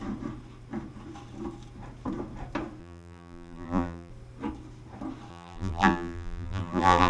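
Hands working inside a clothes dryer's cabinet: irregular knocks, rubs and scrapes of the drum, drive belt and sheet-metal panels as the drum is lifted to ease the belt tension. The handling gets busier and louder about five and a half seconds in, with a run of scraping and clunking.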